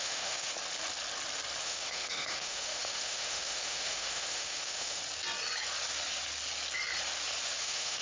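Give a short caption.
Sausage slices, peppers and tomatoes sizzling in hot oil in a wok, a steady hiss.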